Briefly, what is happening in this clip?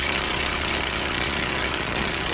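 Motor bangka (outrigger boat) engine running steadily at one constant speed.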